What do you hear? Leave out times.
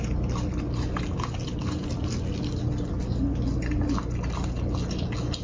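Golden retriever chewing a large piece of cooked steak: wet smacking and irregular clicks of teeth gnawing the meat, over a steady low hum.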